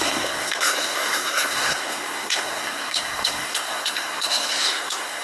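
Steel spoons clinking against stainless-steel bowls as people eat: a string of short, sharp, irregular clinks, some with a brief metallic ring.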